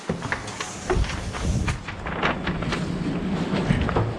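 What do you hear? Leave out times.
Footsteps and knocks as a door is pushed open.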